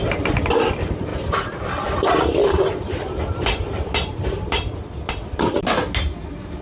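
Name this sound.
hammer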